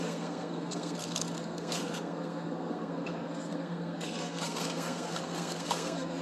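Small plastic seasoning sachets being handled over an instant-noodle cup, giving a few brief clicks and rustles over a steady hum.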